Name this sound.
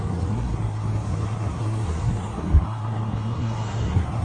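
road traffic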